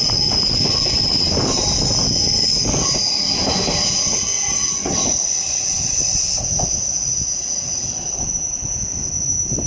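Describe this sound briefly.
LNER Azuma passenger train passing on curved track.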